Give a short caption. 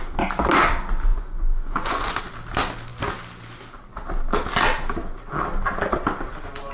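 Cardboard trading-card hobby box being opened by gloved hands, with irregular rustling, scraping and crinkling as the box flaps open and the sealed card packs inside are handled.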